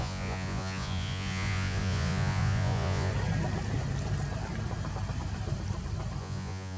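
A motor engine's low, steady drone, swelling between about one and four seconds in and then easing off.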